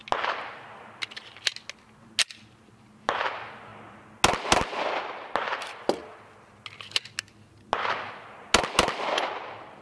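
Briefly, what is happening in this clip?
9mm pistols fired in double taps.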